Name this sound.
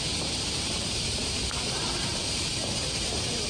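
room tone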